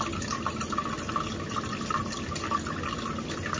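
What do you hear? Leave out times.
Steady trickling and bubbling of aquarium water, a constant patter of small drips and pops.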